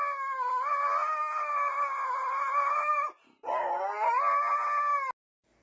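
Husky howling: one long, held howl, a short break, then a second, shorter howl that rises in pitch at its start. The howling cuts off suddenly about a second before the end.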